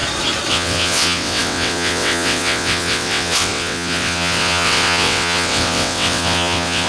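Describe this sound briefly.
Two American Flyer S-gauge toy steam locomotives running around the track: a steady motor and wheel noise with a fast rhythmic pulse. Four sharp clicks are spread through it.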